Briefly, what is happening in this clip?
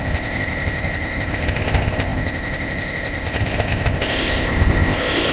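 Class 37 diesel locomotives' English Electric V12 engines running, a deep steady rumble as one passes and others stand in the station.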